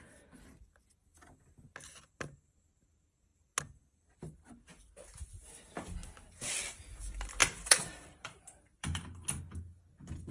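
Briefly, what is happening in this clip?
Hand tools and car parts being worked under a car: scattered metallic clicks and knocks.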